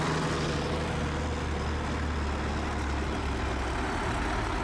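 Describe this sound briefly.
Zetor tractor diesel engines running as the tractors drive past one after another.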